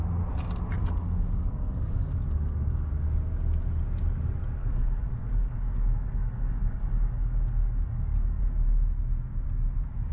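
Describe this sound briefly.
Steady low rumble of a car on the road, with a few faint clicks.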